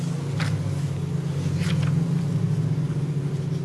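A steady low motor hum that swells slightly in the middle, with two faint soft clicks, one about half a second in and one about two seconds in.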